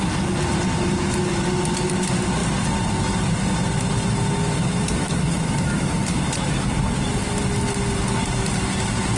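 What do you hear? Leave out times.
Steady cabin noise inside a Boeing 757-200 taxiing on the ground, its Rolls-Royce RB211 engines near idle: an even rush with a steady hum and a higher whine.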